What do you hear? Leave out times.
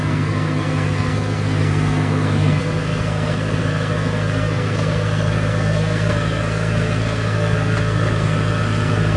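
Kubota DC-70 crawler combine harvester's diesel engine running at a steady pitch as the machine crawls through a flooded rice paddy.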